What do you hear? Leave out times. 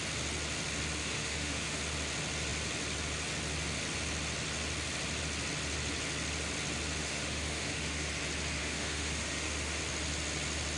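Diesel engine of a standing express train idling, a steady low throb with an even, fast pulse.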